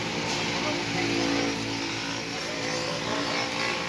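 A motor vehicle engine running, a steady noise whose hum swells and grows louder about a second in, then eases off.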